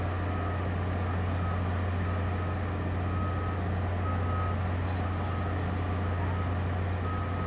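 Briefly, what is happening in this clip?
A heavy engine runs with a steady low drone.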